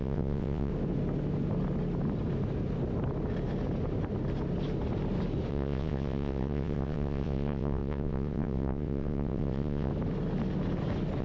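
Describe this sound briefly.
Polaris RZR side-by-side's engine running steadily while driving along a dirt trail, with wind buffeting the microphone and scattered light ticks and knocks.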